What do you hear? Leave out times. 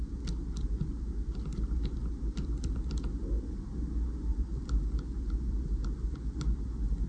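KTT Red Wine linear mechanical keyboard switches, bare without keycaps in an acrylic switch tester, pressed and released repeatedly by a fingertip.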